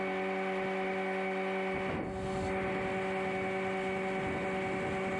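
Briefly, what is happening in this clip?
Engine-driven arc welder running steadily.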